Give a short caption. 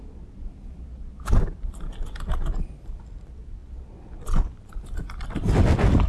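Lure fishing with a baitcasting reel.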